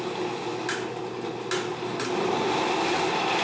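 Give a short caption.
Countertop blender running, puréeing onion, chile, garlic and herb leaves with water into a seasoning paste.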